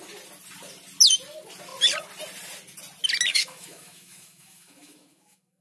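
Asian glossy starling calling: sharp whistled notes, one sweeping downward about a second in, another near two seconds and a quick run of notes after three seconds, over softer chattering. A steady low hum lies underneath, and everything stops a little after five seconds.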